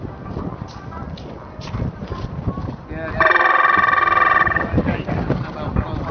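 A single loud buzzer tone, steady and about a second and a half long, starting and stopping abruptly about three seconds in. At a show-jumping round it is the judges' signal for the rider to start. Quieter voices and hoofbeats sound beneath it.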